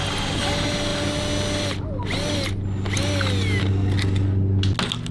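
Cordless power drill driving screws into a wooden utility pole to mount a hoop. It runs steadily for about two seconds, then in shorter bursts that spin up and wind down, with a few sharp knocks near the end.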